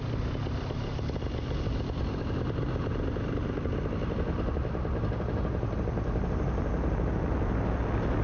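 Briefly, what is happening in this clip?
Paramotor engine and propeller droning steadily in flight.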